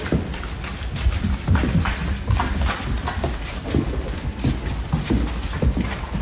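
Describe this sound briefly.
Dogs' claws clicking and tapping irregularly on a hard floor as they walk about and play.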